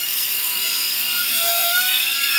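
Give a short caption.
Electric ducted fan with a brushless motor spun up under throttle on a dynamic-balancing test run.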